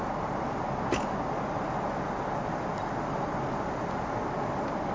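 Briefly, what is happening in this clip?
Steady cabin noise of a Boeing 777-300ER in cruise, a low even rushing sound.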